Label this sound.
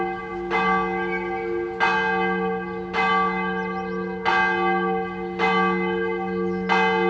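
bell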